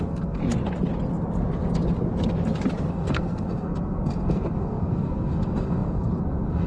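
Scattered clicks and knocks of a fishing rod and tackle being handled aboard a boat, over a steady low hum.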